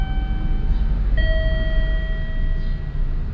yokohama, city office, entrance bell
At the entrance of the Yokohama, City Naka Ward Office. A kind of door bell sounding as people enter or leave the building.
international city scapes - social ambiences and topographic field recordings